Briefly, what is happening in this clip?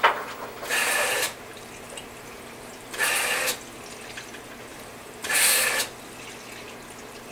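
Front-loading washing machine taking in water.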